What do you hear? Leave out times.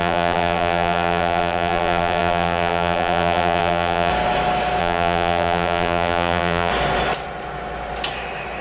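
Bridgeport Series II Special milling machine running, with the Bridgeport power feed motor driving the table along its ways; a steady machine hum.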